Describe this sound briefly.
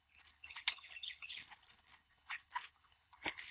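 A flock of seven-week-old Red Ranger broiler chickens clucking in short calls, among scattered brief clicks and rustles.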